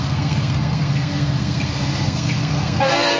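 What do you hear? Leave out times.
Union Pacific diesel freight locomotives rumbling past.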